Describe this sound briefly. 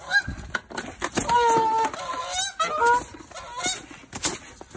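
Canada goose honking over and over in short, rapid calls.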